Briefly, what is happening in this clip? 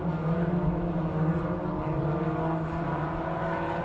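A pack of IMCA Sport Compact front-wheel-drive race cars racing together, several engine tones overlapping in a steady note.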